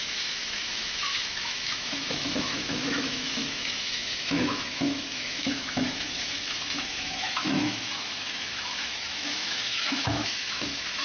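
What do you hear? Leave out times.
Kitchen tap running hard into a stainless steel sink, the water splashing into a ceramic bowl as raw chicken breast is rinsed by hand, with a few knocks from the bowl and hands.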